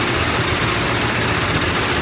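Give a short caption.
Industrial sewing machinery, automatic FIBC big-bag loop-attaching sewing machines, running steadily with a low motor hum.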